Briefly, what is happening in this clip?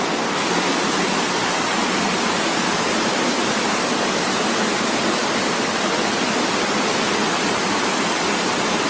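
Steady rushing of a mountain stream running over rocky rapids.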